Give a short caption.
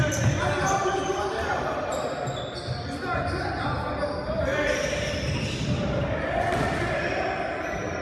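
Basketball bouncing on a hardwood gym floor during a game, with many short knocks, and players' voices calling out. The sound echoes around a large gym hall.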